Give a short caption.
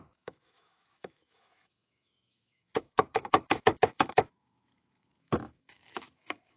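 Kitchen knife chopping on a wooden cutting board through smoked beef short rib and onion.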